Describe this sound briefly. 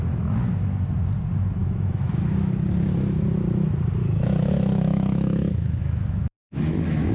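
Racing quad (ATV) engines running and revving, their pitch rising and falling.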